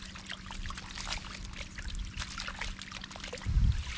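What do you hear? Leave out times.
Water sloshing and splashing as a woven bamboo basket is swished and rinsed in shallow pond water.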